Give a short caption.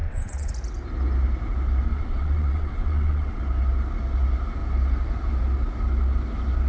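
Diesel locomotive engine running under power as the train passes, with a deep, rhythmic throb.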